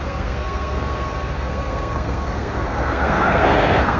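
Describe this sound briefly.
Antique farm tractor engines running steadily under load while pulling plows through a field.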